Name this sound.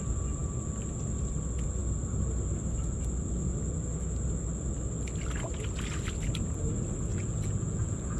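mud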